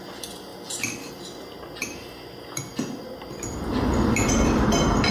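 Cutlery clinking against plates during a meal: light, separate clinks at first, then more often. A steady low background noise comes up about three seconds in.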